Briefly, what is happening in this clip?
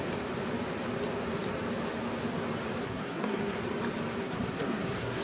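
A steady mechanical hum, like a running fan.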